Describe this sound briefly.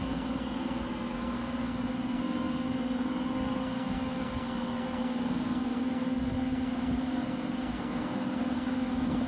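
Mobile truck crane's diesel engine running steadily as it hoists a heavy load.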